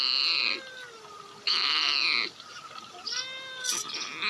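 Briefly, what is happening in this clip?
Animal calls: three loud, drawn-out cries, the last one wavering, with fainter gliding calls between them.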